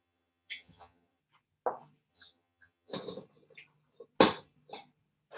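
Kitchen handling sounds on a video call: scattered light clicks and knocks, the loudest a sharp knock about four seconds in, then a short rushing noise near the end.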